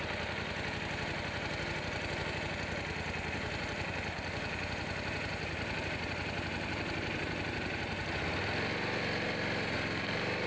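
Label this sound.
motorcycle engine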